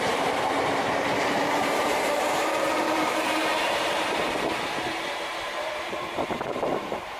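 Electric multiple-unit train running past along the platform: steady wheel and rolling noise that fades as the rear of the train goes by and it draws away, with a quick flurry of sharp clicks about six and a half seconds in.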